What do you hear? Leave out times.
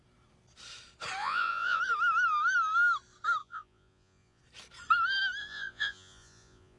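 A man's high-pitched, wheezing laugh in several separate fits with silent gaps between them.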